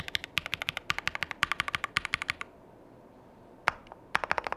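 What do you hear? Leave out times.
Mechanical keyboard typing on KTT Chalk switches, lightly lubed with Tribosys 3203, in an Akko ACR Pro board. The keystrokes give the muted, matt "chalky pops" sound, in fast bursts of typing broken by short pauses.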